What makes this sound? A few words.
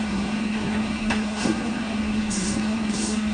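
hand tools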